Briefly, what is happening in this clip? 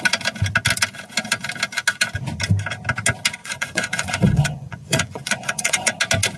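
Irregular small clicks, ticks and rustles of alarm-panel cables and a screwdriver being handled at the panel's terminal block as wires are sorted and pulled free.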